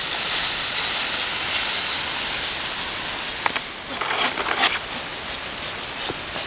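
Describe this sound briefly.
Leaves and branches rustling as they are pushed and handled, with scattered sharp snaps and cracks of twigs.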